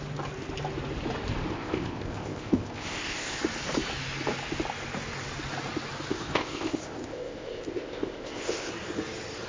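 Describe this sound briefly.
A handheld sprayer hissing in bursts as iron-remover foam is sprayed onto a tractor's paint and wheels.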